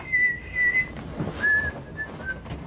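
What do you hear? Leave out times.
A person whistling a short, quick tune: a string of brief clear notes, many starting with a quick upward slide, with a few knocks and rustles of someone moving about and sitting down.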